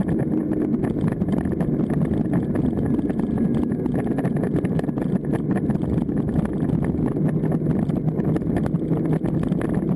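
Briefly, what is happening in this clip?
Zero FX electric motorcycle under way: a loud, steady rush of wind and road noise, with a low hum from the electric drive that slowly rises and falls in pitch as the speed changes.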